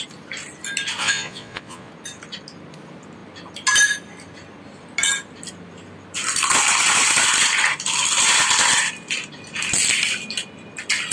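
Panipuri being eaten: crisp hollow puri shells cracked open by thumb and crunched, as scattered sharp clicks and cracks with a longer stretch of dense crunching from about six to nine seconds in.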